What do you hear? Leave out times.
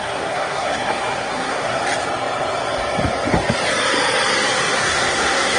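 Handheld electric hair dryer blowing steadily on its heat setting, warming the 3M adhesive tape on a pad so that it will bond. The tone of the airflow changes a few times.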